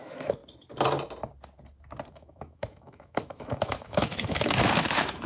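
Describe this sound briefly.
A cardboard hanger box of football trading cards being torn open and its plastic-wrapped card stack crinkled.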